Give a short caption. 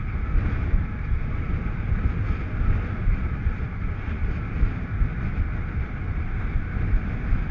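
Wind buffeting an action camera's microphone while riding a mountain bike at speed on tarmac, with the steady hum and rumble of the tyres rolling.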